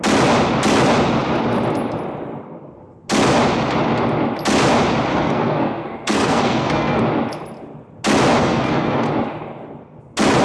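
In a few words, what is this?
pistol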